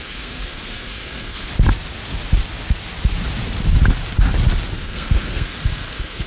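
Steady recording hiss with a run of irregular low thumps starting about one and a half seconds in. The hiss cuts off abruptly near the end.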